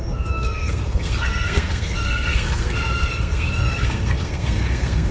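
Compost tea poured from a bucket into a plastic backpack sprayer tank, a steady splashing pour. A bird calls repeatedly in short, even-pitched notes in the background.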